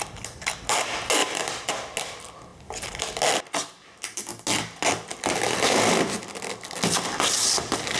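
White adhesive transport protection film being peeled off a car's painted roof: a run of sharp crackles and scratchy rustling, a brief break about three and a half seconds in, then denser crinkling of the plastic film.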